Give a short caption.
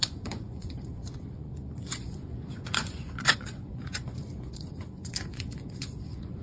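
Clear tape being pulled from a desktop dispenser and torn off, and the strips crackling as they are pressed down by hand: scattered sharp clicks and snaps.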